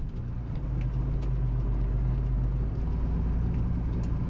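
Straight truck's engine running at low speed, heard from inside the cab: a steady low drone whose pitch steps down slightly about three seconds in, with a few faint ticks over it.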